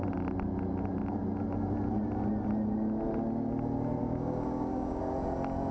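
BMW race car engine pulling hard under load, heard from inside the cabin; its pitch climbs steadily, steps once about two and a half seconds in, then climbs again and holds, with light ticks and rattles over it.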